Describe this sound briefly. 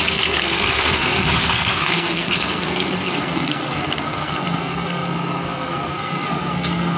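Doosan 140 wheeled excavator's diesel engine running steadily under digging work, with stones scraping and knocking in the bucket.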